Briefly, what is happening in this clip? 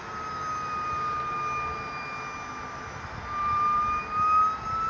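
Electric ducted fan of a ParkZone ultra-micro MiG-15 RC jet whining in flight, its high pitch wavering slightly up and down. Wind rumbles on the microphone in gusts now and then.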